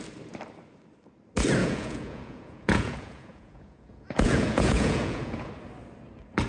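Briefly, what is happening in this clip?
Aerial firework shells bursting.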